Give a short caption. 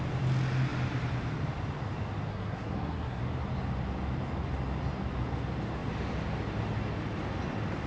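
City street traffic.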